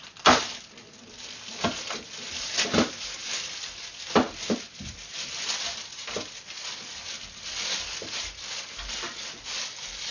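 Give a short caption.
Plastic wrapping crinkling and rustling as a power adapter is unwrapped by hand, with irregular sharp crackles and snaps.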